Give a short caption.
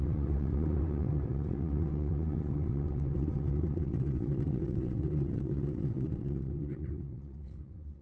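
Cabin noise of an Airbus A321neo, with Pratt & Whitney PW1100G geared turbofans, during its landing rollout with spoilers deployed: a loud, deep rumble of the engines and the wheels on the runway.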